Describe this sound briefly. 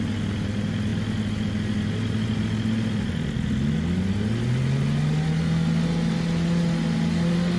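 BMW M1000RR's inline-four engine idling.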